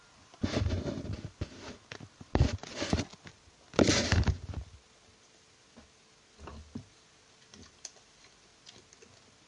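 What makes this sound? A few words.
handling noise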